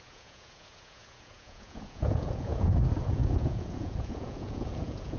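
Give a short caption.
Steady rain falling.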